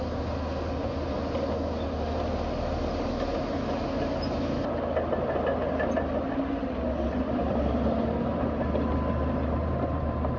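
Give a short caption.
Shantui DH17 C2 crawler bulldozer's diesel engine running steadily under load as it pushes a pile of dirt.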